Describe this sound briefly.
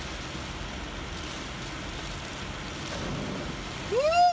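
Inside a moving car on a rain-soaked road: steady tyre and road noise with engine hum.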